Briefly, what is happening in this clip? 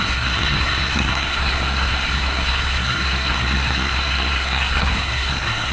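Steady electrical hum and hiss of a desktop microphone's noise floor, with about seven brief sharp clicks spread through it.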